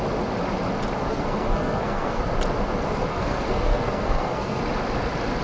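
Steady rushing noise with a deep, uneven low rumble, and a couple of faint clicks about a second and two and a half seconds in.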